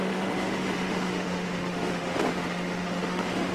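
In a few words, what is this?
race car engine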